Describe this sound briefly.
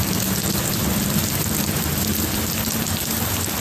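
Steady rain falling on paving and garden, a dense patter of separate drops over an even hiss, with a faint low hum underneath.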